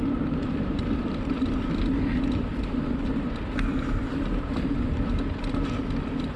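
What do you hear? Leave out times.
A bicycle riding along a paved trail, with steady tyre and drivetrain hum and wind on the microphone.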